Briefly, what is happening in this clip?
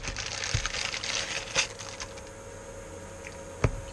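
Clicks, taps and rattles of a coiled BNC-to-alligator-clip test cable and its metal clips being handled.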